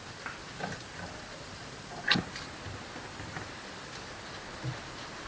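A few scattered light clicks over a steady quiet hiss. The sharpest click comes a little over two seconds in, and a soft low knock near the end.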